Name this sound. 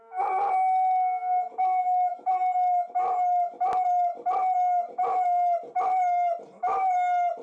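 dog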